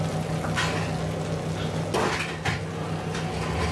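Oven door shutting with a single loud bang about halfway through, among a few lighter kitchen knocks, over a steady low hum.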